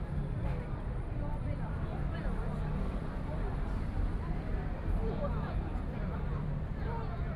Zhongzheng Rd., Tamsui District - At the intersection
Many tourists, The distance protests, Traffic Sound
Please turn up the volume a little. Binaural recordings, Sony PCM D100+ Soundman OKM II
New Taipei City, Taiwan, 5 April 2014